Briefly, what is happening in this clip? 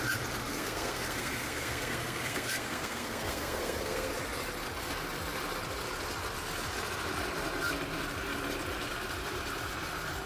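Lionel No. 156 pre-war O gauge tinplate locomotive running on three-rail track with its passenger cars: a steady whirr of motor and gears over the rumble of wheels on the metal rails.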